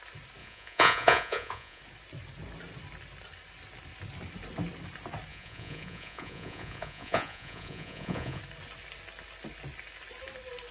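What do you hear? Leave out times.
Chicken thighs, potatoes, carrots and onions sizzling steadily in a frying pan, with a few sharp knocks scattered through.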